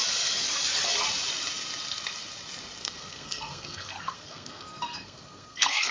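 Browned rice and hot oil in a pot sizzling as cold water hits them, the hiss dying away over several seconds with scattered small pops. About five and a half seconds in, another cupful of water splashes into the pot.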